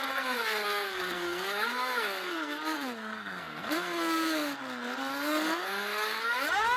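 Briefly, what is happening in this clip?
Feilun FT011 RC racing boat's brushless electric motor whining under throttle, its pitch rising and falling again and again as the throttle is opened and eased, over a hiss of water and wind.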